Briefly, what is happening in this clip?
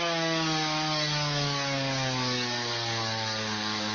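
Echo CS-620 two-stroke chainsaw on a dyno.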